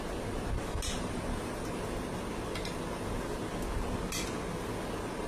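Metal spoon clinking against a ceramic bowl while stirring a thick pudding mixture: four clinks, about a second and a half apart, the loudest about half a second in.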